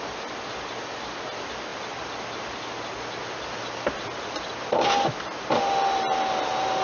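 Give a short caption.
Steady road and tyre noise of a car driving along a highway behind a truck, heard from inside.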